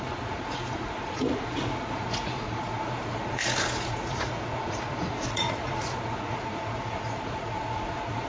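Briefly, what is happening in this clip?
Electric fan running with a steady hum, over which come scattered sharp clicks and crunches of someone eating hard-shell tacos and touching a fork to the board.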